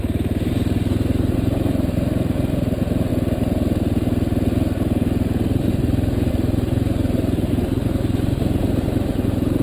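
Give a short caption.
Dirt bike engine running under load as the bike is ridden along a trail, the throttle rising and falling.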